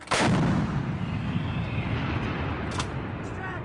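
Two shots from M777 towed 155 mm howitzers, about three and a half seconds apart: a sharp blast a third of a second in and another near the end, each trailing off in a long rolling rumble.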